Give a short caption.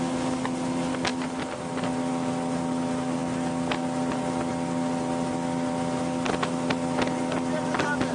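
A boat's engine running steadily at one pitch while under way, with irregular splashes of water against the hull.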